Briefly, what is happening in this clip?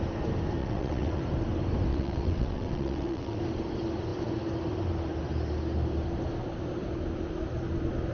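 Street traffic with heavy vehicles.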